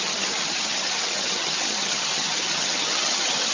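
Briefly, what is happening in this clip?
Steady, even rush of falling water from a waterfall on artificial rockwork, with no breaks or changes.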